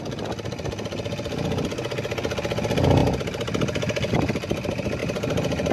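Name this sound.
boat engine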